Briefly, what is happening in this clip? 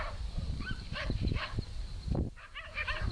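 Dogs barking and yipping in short, repeated calls, over a low rumble on the microphone.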